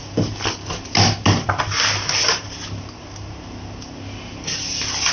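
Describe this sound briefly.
Sheets of paper rustling and sliding on a desk as pages are turned over and laid down.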